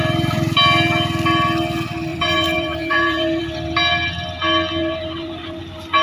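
Church bell tolling, one ringing stroke about every second and a half, over a vehicle engine that fades away as it moves off.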